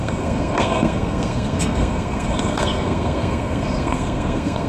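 Tennis ball bouncing on a hard court: a few sharp knocks in the first three seconds, over steady outdoor background noise.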